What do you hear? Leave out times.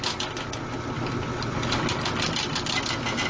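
Drill press running, its bit boring a deep, slightly-over-quarter-inch hole into a UHMW plastic block.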